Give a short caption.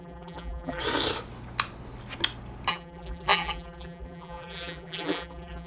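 Close-miked eating of half-frozen golden kiwi: scattered wet bites, slurps and chewing. Between them come a few sharp clicks as pieces are handled in the bowl.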